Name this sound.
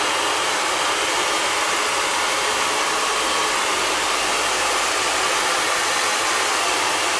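hair dryer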